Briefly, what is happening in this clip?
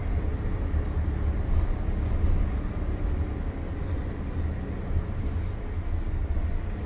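Wright StreetLite single-deck bus heard from inside the passenger saloon.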